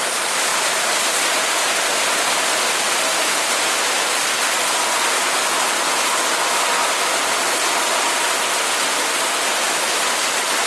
Heavy rain outside my balcony
stormy, nature, heavy